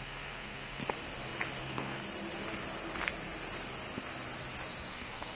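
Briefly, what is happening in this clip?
Cicadas singing in chorus.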